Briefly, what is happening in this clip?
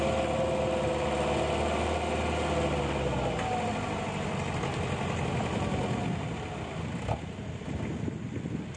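Mitsubishi Canter dump truck's diesel engine idling.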